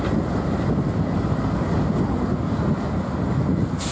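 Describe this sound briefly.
CN road diesel locomotives, led by GE C40-8M No. 2445, rumbling steadily as they move slowly through the yard to couple to a train.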